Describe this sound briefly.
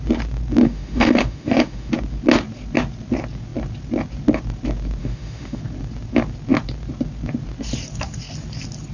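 Close-miked crunching and chewing of a hard white chunk of food bitten between the front teeth.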